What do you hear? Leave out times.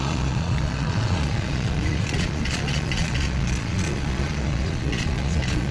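Outdoor crowd murmur over a steady low rumble.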